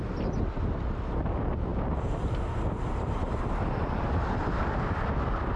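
Wind buffeting the microphone of a rider on the move, a steady rush over the continuous noise of the vehicle and road.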